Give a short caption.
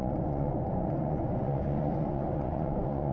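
Steady rush of wind and road noise on a moving cyclist's camera microphone, heavy and low.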